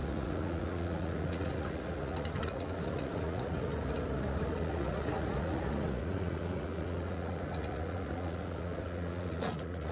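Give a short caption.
John Deere 333G compact track loader's diesel engine running steadily while it drives a Reist Rotorake hydraulic power rake through soil. A few brief sharp ticks are heard.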